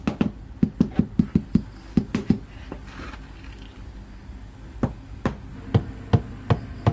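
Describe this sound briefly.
Rubber mallet tapping ceramic floor tiles down into wet cement: a few single knocks.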